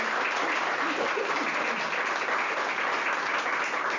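A small group of people applauding, clapping their hands steadily and loudly.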